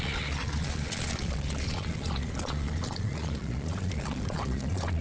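Siberian husky lapping water from the plastic drinking tray of a portable dog water bottle, with scattered short wet clicks over a low rumble.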